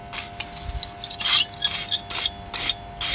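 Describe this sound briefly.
Hand wire brush scrubbed back and forth over a forged bracelet held on an anvil.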